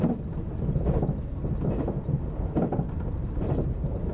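381 series electric limited express running at speed, heard from inside the front passenger seat: a steady low rumble of wheels and motors, with a clack recurring a little under once a second.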